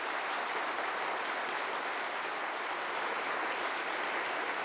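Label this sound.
applause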